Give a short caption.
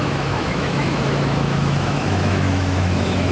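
Street traffic beside the stall.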